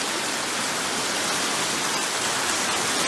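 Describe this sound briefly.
Rushing water of a mountain river or cascade.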